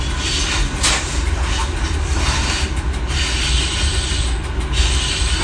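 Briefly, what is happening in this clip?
Y1 diesel railcar running on the line, heard from the driver's cab.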